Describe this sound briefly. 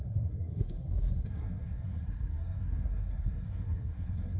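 Car driving along a road, heard from inside the cabin: a steady low engine and road rumble.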